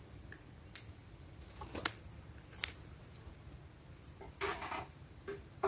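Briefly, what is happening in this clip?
Small birds at a feeder giving several short, high chirps.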